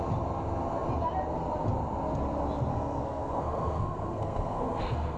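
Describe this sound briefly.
Olympia ice resurfacer running steadily as it drives past close by, a continuous muffled, dull machine sound.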